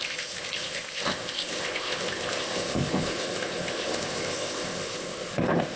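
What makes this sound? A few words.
water tap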